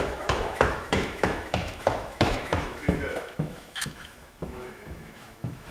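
Footsteps hurrying up a flight of stairs, about three steps a second, fading over about four seconds.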